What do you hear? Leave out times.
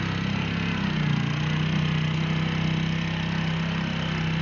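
Yamaha Grizzly 700 ATV's single-cylinder four-stroke engine running through its stock exhaust, without the 2R Racing tip, as the quad rides away along a trail.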